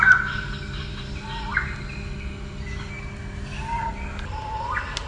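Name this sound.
bird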